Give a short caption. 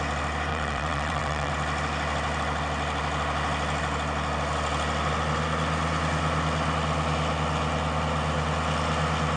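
Heavy engine running steadily.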